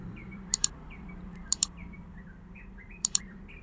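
Computer mouse clicking four times, each click a quick pair of ticks, over a low steady hum.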